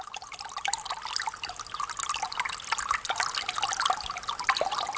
Differdange, Luxembourg - Waterstream
A small waterstream in an underground mine tunnel.